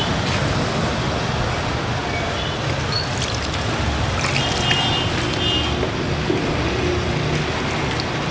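A hand stirring and slapping thick wet peanut paste in a stainless steel bowl, with a few faint wet clicks, over a steady low rumble.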